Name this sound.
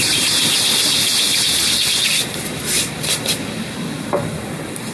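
hand rubbing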